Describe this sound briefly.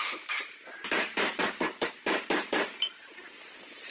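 Irregular knocks and taps.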